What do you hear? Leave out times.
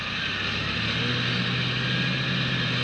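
John Deere 8360RT rubber-tracked tractor working hard, pulling an eight-furrow Gregoire Besson plough through heavy land.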